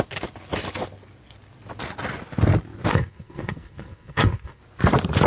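Irregular scraping and soft knocks as the model steam plant on its wooden base is turned around on its round stand, loudest near the end.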